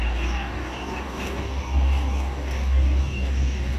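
Low wind rumble on the microphone, strongest about two and three seconds in, over the swish of water as a drag net is hauled through a shallow pond. Short high chirps repeat in quick groups of two or three in the background.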